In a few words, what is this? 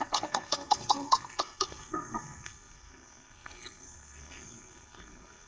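rooster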